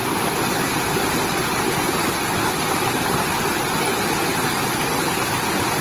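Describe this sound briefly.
Small woodland stream cascading over mossy rocks in a string of little falls: a steady rush of water.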